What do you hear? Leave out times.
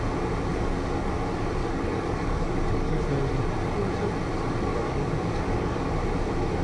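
Steady engine and airflow noise inside a small aircraft's cockpit in flight.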